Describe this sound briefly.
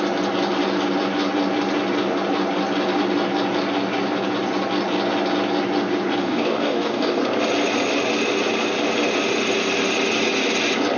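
Metal lathe running with a four-jaw chuck while a carbide-insert turning tool cuts the inside corner of a metal hub, a steady machine hum under the cut.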